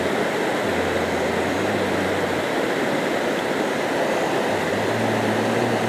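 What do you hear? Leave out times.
Shallow river running fast over rocks and stones, a steady rushing of rapids. A faint low hum comes and goes several times underneath.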